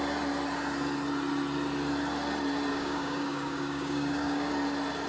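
1982 Hoover Decade 80 commercial upright vacuum cleaner running steadily while pushed over carpet: a constant motor hum with one strong steady tone under an even rushing hiss.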